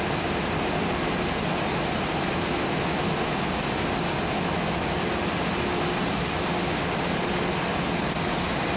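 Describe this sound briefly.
Large car ferry's diesel engines and propellers working as it docks: a steady heavy rumble with a low hum under a churning hiss.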